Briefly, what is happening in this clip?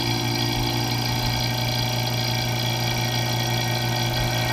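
Electric vacuum pump running with a steady hum, pulling the air out of a vacuum chamber to draw air bubbles and moisture out of melted soft plastic.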